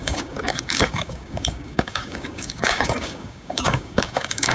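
Stampin' Dimensionals foam adhesive dots being peeled off their backing sheet and pressed onto cardstock: a run of short, sharp, irregular paper clicks and crackles.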